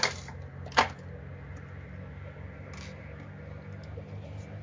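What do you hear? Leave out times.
Sharp clicks and light clatter of a Xiaomi S10+ robot vacuum's plastic housing and parts being handled during dismantling.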